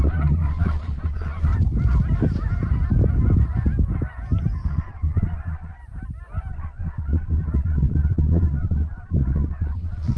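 A large flock of geese flying overhead, many birds honking at once in a dense, overlapping chorus that thins briefly about halfway through. A low, uneven rumble runs underneath.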